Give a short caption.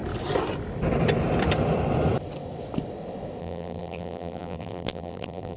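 Frogs calling under a steady high-pitched drone. Scattered clicks and knocks sound over it.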